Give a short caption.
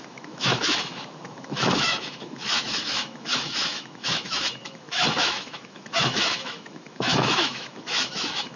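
Trampoline being bounced on, giving a short rustling, creaking noise from the springs and mat with each bounce.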